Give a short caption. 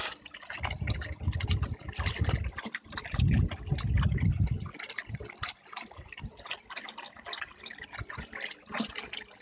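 Water trickling and splashing in a garden koi pond.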